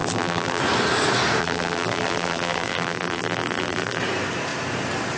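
Steady street traffic noise, a constant hum of vehicles on the road beside the stall.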